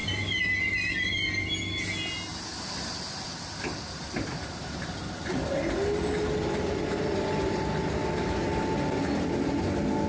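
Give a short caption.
Merseyrail electric multiple unit running into the station with a rising rumble.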